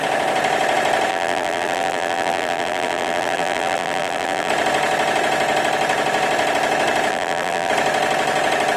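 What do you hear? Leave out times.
A Stuart triple expansion model marine steam engine running steadily on live steam, with continuous mechanical clatter and steam exhaust.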